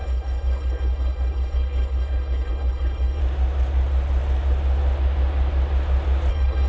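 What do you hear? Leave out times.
Diesel locomotive hauling a freight train approaching, its low engine rumble growing slowly louder.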